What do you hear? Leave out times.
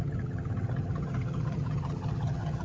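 A car engine idling steadily with a low, even hum.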